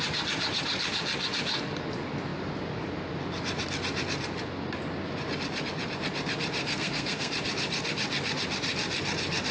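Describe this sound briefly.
Iron blade scraped rapidly back and forth over the bare skull vault, rasping on bone as it scores the outline for opening the skull cap.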